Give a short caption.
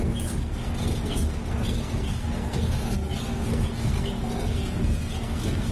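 Cabin noise inside a New Flyer battery-electric bus under way: a steady low road rumble with a constant hum and light rattles from the cabin fittings.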